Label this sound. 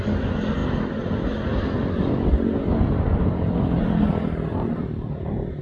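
turboprop aircraft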